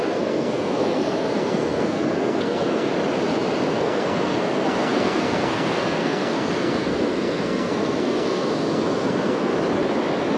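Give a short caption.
Ocean surf breaking and washing up the beach: a steady, unbroken rush of waves.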